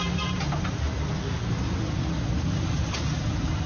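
Steady low rumble of road traffic, with a few sharp metallic clicks near the start and another about three seconds in.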